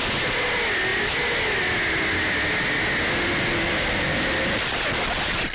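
FPV racing quadcopter's brushless motors whining under a heavy hiss of static, the pitch wavering up and down with throttle. The sound cuts off abruptly near the end.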